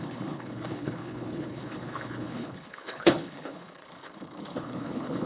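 Twin-tub washing machine's spin dryer motor running steadily, with no banging from the drum, a sign that the load is balanced. A single sharp click comes about two and a half seconds in, and the hum dips briefly before it picks up again.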